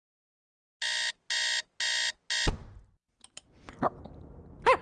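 Alarm clock beeping four times, the fourth beep cut short by a thump. A few light clicks follow, and near the end a short, high, squeaky vocal sound.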